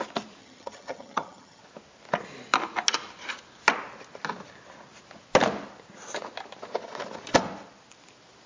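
Flat-blade screwdriver prying up the center pin of a plastic push-type retaining clip and the clip being worked out: a string of sharp plastic clicks and taps, the loudest about five and a half and seven and a half seconds in, followed by a steady hiss in the last second.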